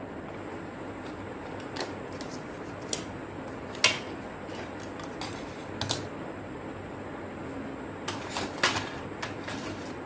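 Scattered clicks and light knocks of a portable CD player's plastic casing and parts being handled and fitted together, over a steady background hiss. The sharpest click comes about three and a half seconds in, and a quick run of clicks follows later on.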